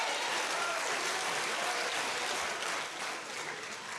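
Audience applause that dies away over the last second or so.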